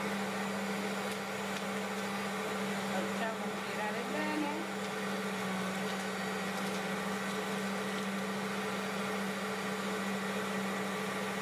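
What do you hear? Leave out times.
Bosch 450 W hand mixer on its stand, running steadily with an even motor hum as its beaters whip a liquid egg-and-oil cake batter in the bowl.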